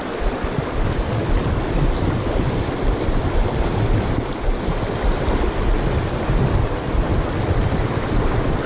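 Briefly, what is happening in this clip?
Fast, shallow water of the Gallatin River riffle rushing steadily over a rocky bed.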